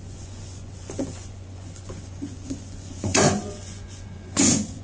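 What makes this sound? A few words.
sewing machine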